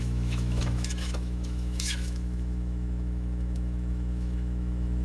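A steady low hum, with scattered light clicks and taps of tools and small parts being handled on a silicone work mat, and a brief hiss about one and a half seconds in.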